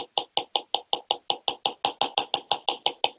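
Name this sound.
stylus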